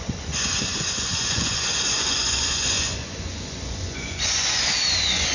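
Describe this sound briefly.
Steam locomotive blowing off steam.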